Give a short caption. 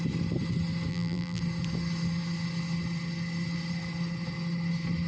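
Electric blower running steadily, forcing air into a wood-fired smelting furnace. A few light clicks are heard over it.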